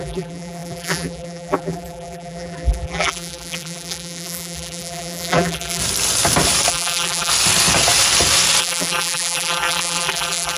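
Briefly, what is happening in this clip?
Chicken pieces frying in butter and oil in a non-stick frying pan, sizzling, with a silicone spatula scraping and tapping against the pan as they are turned.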